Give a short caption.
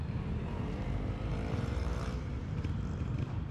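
Road traffic at an intersection: a steady rumble of engines.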